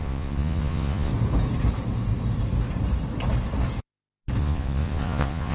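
Tram running along worn track, heard on board: a steady rumble and rattle of wheels and body with a few sharp clanks. The sound cuts out for about half a second a little after three and a half seconds in.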